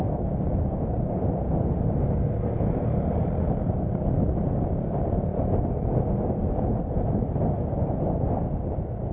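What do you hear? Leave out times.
Passenger train running on the Nilgiri Mountain Railway, heard from aboard: a steady running noise of the carriage on the rails.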